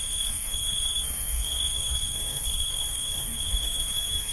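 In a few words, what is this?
tone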